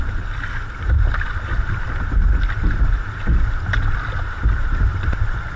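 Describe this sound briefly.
Shallow river water rippling and rushing around a paddled canoe, with a few short paddle splashes or knocks. Wind rumbles on the microphone.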